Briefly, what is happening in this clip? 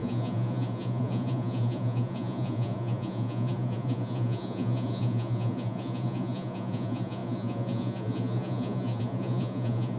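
Steady low electrical hum with a fine, even crackle over it: the noise floor of a computer microphone recording while nothing else sounds.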